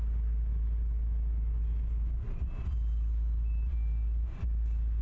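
Steady, loud low rumble of a moving car heard from inside the cabin, with road and engine noise and two short knocks as it goes over the road.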